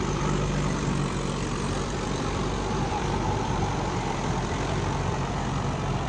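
Mahindra Yuvo Tech+ 585 DI tractor's diesel engine running steadily under load as the tractor drives a rotavator through flooded paddy mud.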